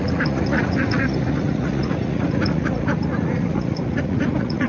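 A flock of domestic ducks quacking, many short calls overlapping irregularly, over a steady low hum.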